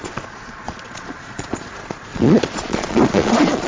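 A fabric backpack and clothes being handled and stuffed: light rustling and clicks, then a louder stretch of rustling and knocking from about halfway through.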